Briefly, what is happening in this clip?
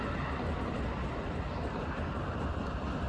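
Electric train running along the track, heard from inside the leading car: a steady rumble of wheels and running gear.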